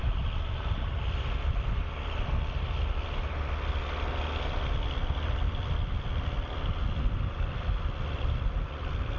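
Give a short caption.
International Harvester tractor's diesel engine running steadily under load while pulling a plough, a continuous deep drone with a thin, wavering high whine above it.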